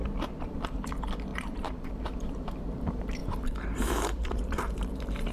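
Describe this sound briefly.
Close-up eating of whole cooked prawns: shells cracking and peeling under the fingers, with biting and chewing.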